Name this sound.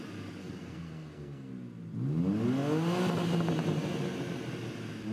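car exhaust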